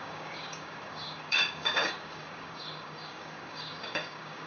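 Glass measuring jug clinking against the rim of a ceramic mug as soil is tipped in: one sharp clink about one and a half seconds in, two more in quick succession just after, and a lighter one near the end.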